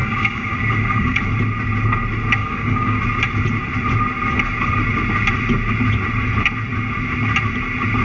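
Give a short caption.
Narrow-gauge train running along the track, heard from the cab.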